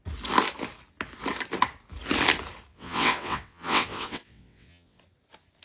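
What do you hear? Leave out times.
Slime being pressed and poked by hand.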